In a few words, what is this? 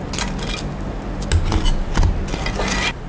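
food handling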